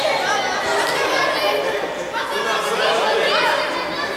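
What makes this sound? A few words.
referee whistle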